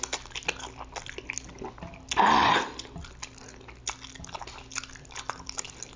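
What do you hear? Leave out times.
Close-miked noodle eating: chopsticks clicking and ramen noodles being twirled and chewed, with many small wet clicks and ticks.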